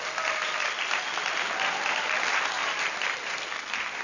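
A crowd applauding: dense, steady clapping at a loud level.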